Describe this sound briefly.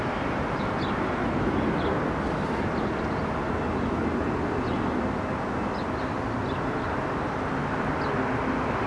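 Delta Airbus A319 jetliner on final approach.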